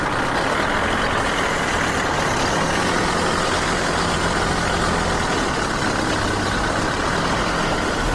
Acoustic surroundings of Templo Diana, June 2006, AKG MS setup, Canford preamp, microtrack 2496
Evora, Portugal, 13 June 2007, 14:51